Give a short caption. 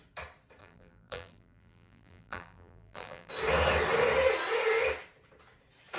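Cordless drill running into the wooden bracket of an easel.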